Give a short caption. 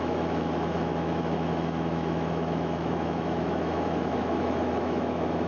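Steady cabin drone of a Saab 340B in flight: its General Electric CT7 turboprops and propellers running evenly, a constant hum of several fixed tones over a rushing noise.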